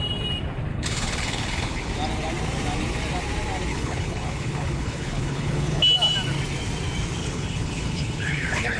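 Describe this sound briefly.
Busy street ambience: a steady low rumble of passing traffic, with indistinct voices of a crowd standing around.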